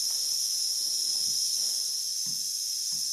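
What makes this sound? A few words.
LED driver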